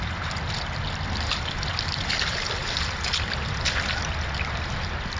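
Shallow creek water rushing steadily, with rubber boots wading and splashing through it in scattered sharp splashes; the current runs fast where a small debris dam has just been broken open.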